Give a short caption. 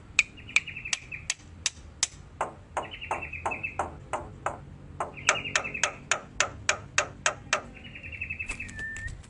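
Caged black-winged myna (jalak putih) singing loudly: rapid runs of sharp clicking notes and short warbled whistles.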